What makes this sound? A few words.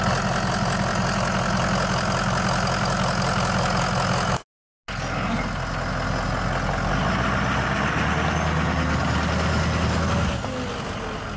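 diesel engine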